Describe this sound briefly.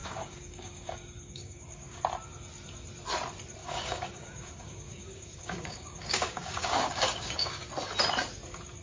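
Irregular metallic clinks and knocks of hand-handled metal parts or tools.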